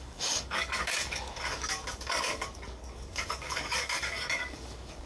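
Light metallic clinks and rattles of small metal parts being handled, a handful of separate sharp clatters that grow weaker near the end.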